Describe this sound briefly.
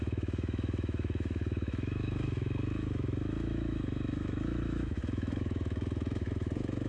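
Dirt bike engine running at low, fairly steady revs as the bike is ridden slowly along a rough, rocky trail.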